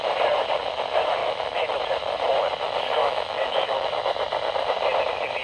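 Static hiss from a Midland weather alert radio's speaker as it receives the NOAA Weather Radio broadcast on 162.450 MHz. The hiss is steady, and the noisy reception drowns out any clear voice.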